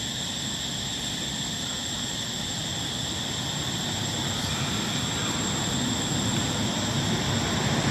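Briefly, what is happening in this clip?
Steady insect chorus in the forest, holding two unbroken high-pitched tones.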